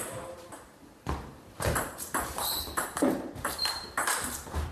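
Table tennis rally: the plastic ball clicks sharply off the paddles and the table, about every half second.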